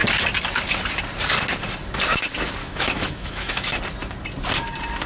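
A Cliq pop-up camp chair being unstrapped and popped open: its fabric rustles, and its metal legs clack and click several times as they spread out.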